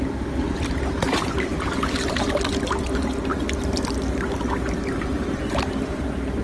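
Stream water splashing and trickling around a man wading as a speared fish is drawn in on a line, with small splashes and drips. A single sharp snap about a second in is the loudest sound.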